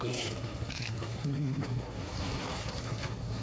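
A wet gill net is being hauled over the side of a small wooden boat, with water dripping and sloshing off it, under people's voices. A steady low hum runs underneath.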